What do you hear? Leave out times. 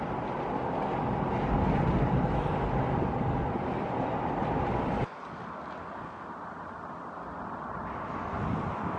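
Steady vehicle noise heard inside an SUV's cabin, a mix of low rumble and hiss.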